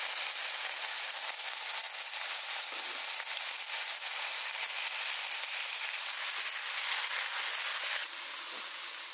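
Oil sizzling steadily with fine crackling in a cast-iron pot; the sizzle drops quieter about eight seconds in.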